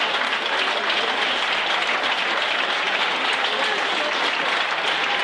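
Crowd applauding steadily, with a few scattered voices.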